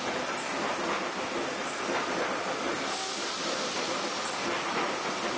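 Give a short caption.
Heller CNC crankshaft pin milling machine cutting a crankshaft pin: a steady machining din carrying a faint steady tone.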